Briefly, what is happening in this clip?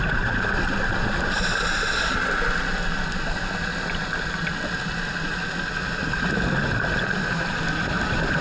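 Underwater sound of a scuba diver's regulator breathing, heard through the camera housing.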